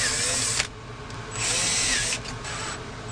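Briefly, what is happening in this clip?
Yellow cordless drill whirring into a fiberglass cabin panel in two bursts.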